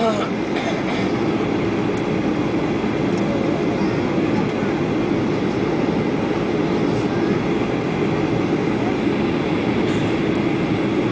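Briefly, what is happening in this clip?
Steady, loud cabin noise of an airliner in descent: engines and rushing airflow heard from inside the passenger cabin, an even low rumble.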